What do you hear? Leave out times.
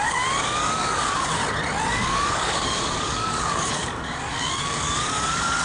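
Small electric RC buggy's motor whining as the throttle is pulsed.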